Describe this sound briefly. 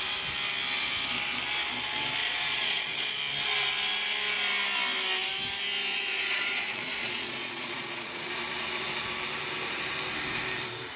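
Corded circular saw cutting lengthwise through a sheet of OSB, a steady motor whine under the rasp of the blade through the board.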